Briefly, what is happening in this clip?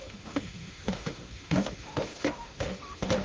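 Chopped tomatoes, green chillies and garlic are scraped into a hot pot and start sizzling and frying loudly.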